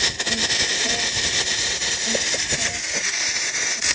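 MIG welder arc crackling and hissing steadily as a bead is laid on steel flat bar and plate, filling in the cuts to make the joint strong again.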